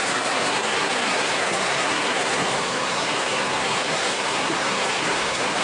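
Steady rain falling, a continuous even hiss. It drops a little in level a little under two and a half seconds in.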